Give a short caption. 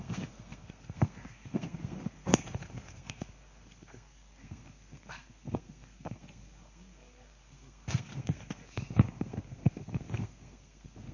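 Microphone handling noise: irregular low thumps, rubbing and clicks as a microphone is fitted and adjusted.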